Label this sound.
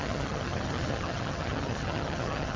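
waterfall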